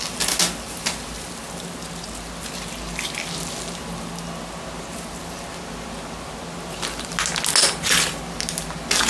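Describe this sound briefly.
Clear glitter-filled slime being squeezed and folded by hand, giving sticky clicks and pops.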